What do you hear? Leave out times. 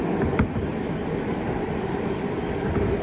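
R160B subway train with Siemens propulsion running on the rails: a steady rumble of wheels and running gear, with scattered sharp clicks as the wheels cross rail joints.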